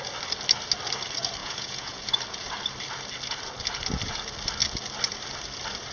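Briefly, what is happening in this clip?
Mini dog sulky rolling along pavement behind two trotting Bouviers des Flandres.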